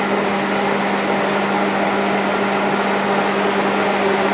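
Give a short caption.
Electric commuter train, car 9207, rolling slowly into an underground station platform: a steady rumble of wheels and running gear with a constant low hum, echoing off the station walls.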